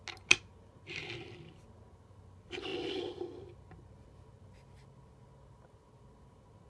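Two sharp clicks, then two brief scraping rubs about a second and a half apart: a die-cast Hot Wheels car being set down and slid into place on a flat surface.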